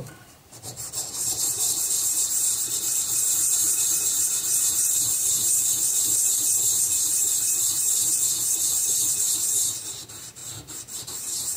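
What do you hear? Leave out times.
An engine valve's stem end being sanded down with sandpaper on a piston ring filer: a steady abrasive rubbing in three long stretches.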